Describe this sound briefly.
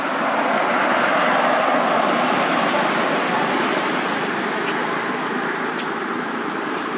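A passing road vehicle.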